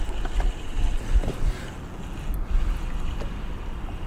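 Wind buffeting the microphone in a steady low rumble, with a few faint clicks.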